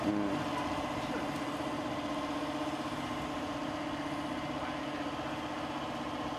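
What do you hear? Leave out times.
Energy Storm-type amusement ride running empty.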